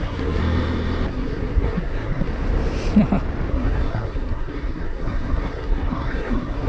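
Motorcycle on the move, its engine running steadily under wind rush on the riding microphone. About a second in, the engine's steady tone drops back, leaving mostly wind and road rush.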